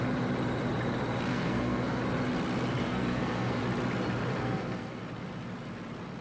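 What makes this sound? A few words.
vehicle engine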